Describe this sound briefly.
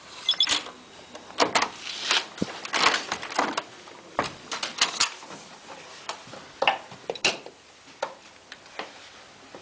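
Hotel room door with a keycard lock being unlocked and opened.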